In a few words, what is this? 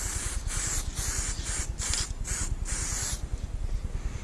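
spray can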